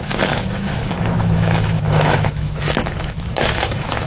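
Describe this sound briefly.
Blocks of pearly gym chalk (magnesium carbonate) crushed and crumbled in the hands, giving sharp, irregular crisp crunches with softer powdery crumbling between them. A low steady hum runs underneath.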